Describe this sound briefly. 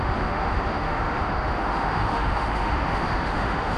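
Steady rushing noise of riding a bicycle, picked up by a handlebar camera, with a strong low rumble and a faint fast regular ticking.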